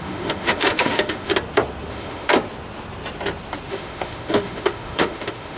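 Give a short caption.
Irregular sharp clicks and taps of plastic parts and wiring being handled at a scooter's rear body panel, about a dozen of them at uneven spacing.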